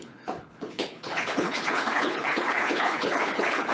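Audience applauding: a few scattered claps at first, then steady applause from about a second in.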